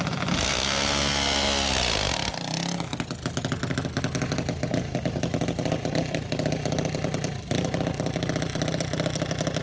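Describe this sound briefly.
Junior dragster's single-cylinder engine running steadily at idle.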